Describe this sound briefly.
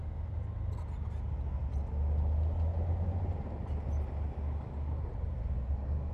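Heavy diesel engine of earthmoving machinery running steadily with a low rumble, with a few faint knocks.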